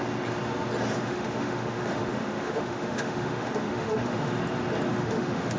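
Steady faint hum with a few light clicks as a vacuum oven's valve knob is turned open.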